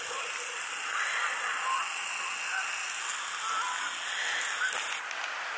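A flock of geese flying past, honking faintly and sporadically over a steady background hiss, with a few sharp clicks about five seconds in.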